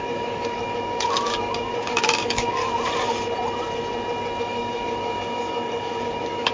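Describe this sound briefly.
A kitchen tap runs into a stainless-steel sink over a steady hum while a pan is rinsed, with sharp clinks and knocks of cookware.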